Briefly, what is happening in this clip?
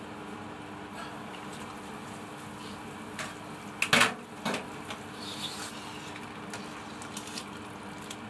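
Soup boiling in a large stainless-steel stockpot, over a steady hum, with a few clanks.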